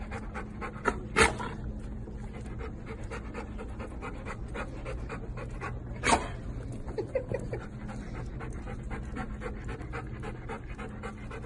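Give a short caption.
Golden retriever panting rapidly over a steady low hum.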